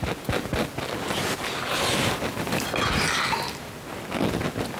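A fork clicking and scraping against a fluted tart tin and a ceramic plate as sticky quince paste is spread into a pastry shell: a run of light clicks and scrapes, with sharper knocks about three and about four and a half seconds in.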